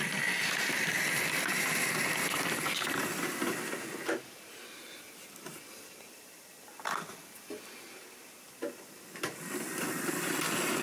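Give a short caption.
Electric model railway train running along the track, its small motor whirring. It runs in short spells with a few sharp clicks in between.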